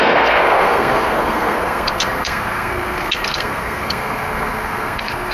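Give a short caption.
A full-auto Ingram MAC-10 in .45 ACP fires a short burst of a few shots.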